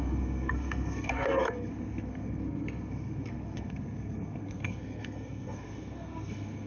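Steel spoon clinking against a ceramic plate as food is served onto it: a cluster of sharp clinks about one and a half seconds in, then a few lighter taps.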